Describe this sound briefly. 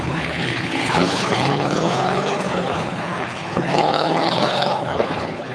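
Drift car's engine revving hard as it accelerates away, its pitch rising and falling with each gear and throttle change.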